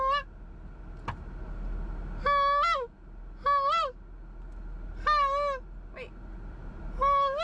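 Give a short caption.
Goose call blown by a beginner practising: about nine short honks in uneven groups, several ending with an upward crack in pitch.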